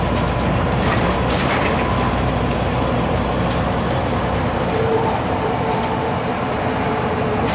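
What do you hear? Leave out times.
Interior of a Volvo 7000 city bus under way.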